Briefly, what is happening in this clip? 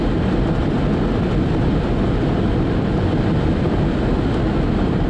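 Steady road noise inside a car driving at highway speed: tyres on the pavement and the running engine make an even, low-pitched drone that doesn't change.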